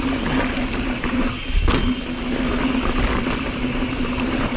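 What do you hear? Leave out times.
Mountain bike rolling fast down a dirt fire road: steady tyre noise and wind on the camera mic, with a steady hum underneath.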